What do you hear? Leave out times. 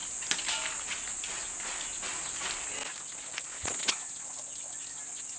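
A steady high-pitched insect buzz, with scattered clicks and light knocks from tools being handled.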